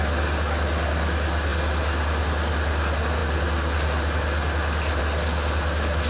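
Steady low mechanical drone with a noisy rumble over it, unchanging throughout.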